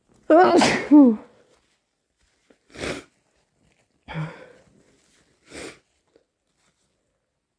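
A person with a cold sneezing once, forcefully and wetly, with a voiced two-part "ah-choo". Three short, quieter breathy noises follow, about a second and a half apart.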